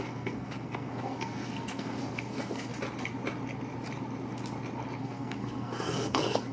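Close-miked chewing with the mouth closed: many small wet clicks and smacks. About six seconds in comes a short noisy sip from a small paper cup.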